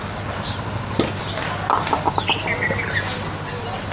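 Steel kitchen vessels knocking together: a light tap about a second in, then a sharp clank with a short ring, followed by a few lighter clinks. Birds chirp faintly in the background.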